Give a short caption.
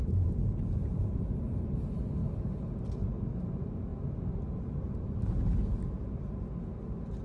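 Car driving in town, heard from inside the cabin: a steady low rumble of engine and road noise, with a few louder low thumps.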